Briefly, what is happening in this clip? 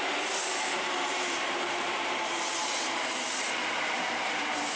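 Electric commuter train running alongside a platform and slowing. The whine of its electric motors falls gradually in pitch over steady wheel-and-rail rumble.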